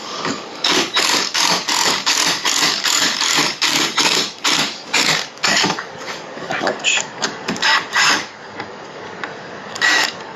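Cordless impact driver turning a long screw in a door jamb in a rapid series of short bursts, about three a second, stopping shortly before the end.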